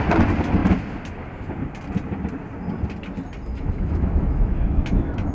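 A thunderclap: a sudden loud crack, loudest for about the first second, then a rolling rumble that swells again about four seconds in.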